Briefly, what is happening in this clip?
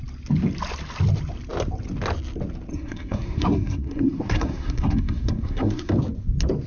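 Water slapping against a small fibreglass boat's hull, with irregular knocks and handling noises from a landing net and a rockfish being worked on the deck as it is unhooked.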